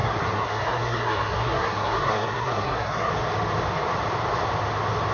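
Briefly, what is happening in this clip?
Express train passenger coach running at speed, heard from inside by an open barred window: a steady loud rumble of wheels on rails mixed with rushing air.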